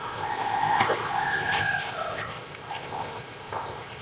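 A rooster crowing once in the background, a long call of about two seconds that starts about half a second in and drops in pitch at the end. A few light clicks of forks on plates sound around it.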